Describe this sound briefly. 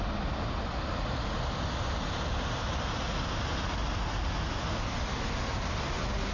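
Steady rushing of a landscaped rock waterfall spilling into a pool, over a low rumble.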